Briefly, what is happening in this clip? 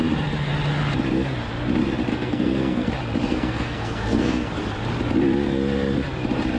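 KTM dirt bike engine under race throttle, the revs climbing and dropping again and again as the rider gets on and off the gas.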